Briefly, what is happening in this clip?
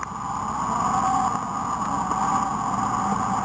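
Ride along a rough dirt trail heard from a mounted camera.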